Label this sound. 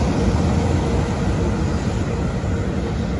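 freight train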